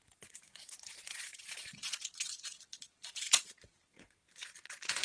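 A foil trading-card booster packet being torn open and crinkled by hand, with irregular crackling, a sharp snap about three and a half seconds in and a louder crinkle near the end.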